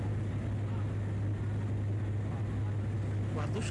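Steady engine and airflow noise of an aircraft in flight, heard from inside the cabin, with a strong low hum under a loud even rush.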